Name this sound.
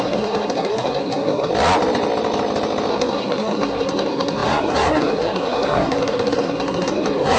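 chainsaw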